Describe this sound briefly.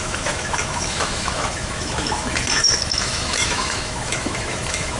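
Cats eating from bowls close by: irregular chewing and small clicks and taps against the bowls.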